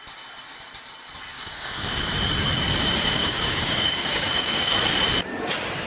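Loud, sustained crashing noise of tall stacks of crates collapsing. It builds over about two seconds into a hissing rush with a steady high ring and cuts off suddenly.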